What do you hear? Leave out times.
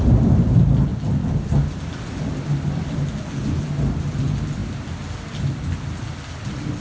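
Steady rain falling on garden plants, with a long roll of thunder.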